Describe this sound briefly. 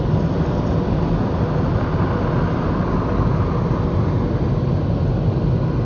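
WashTec SoftLine 2 car wash side dryer blowers running, a loud, even rush of air from the fan motors.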